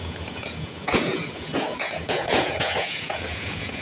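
Fireworks going off overhead: irregular sharp bangs and crackles from bursting aerial shells, the loudest bang about a second in.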